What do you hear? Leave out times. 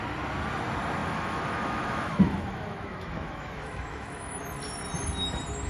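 Mack MRU recycling truck with a McNeilus ZR automated side-loader body working a collection stop: engine and hydraulics running as the lifting arm retracts, the truck pulls ahead and the arm reaches out for the next cart.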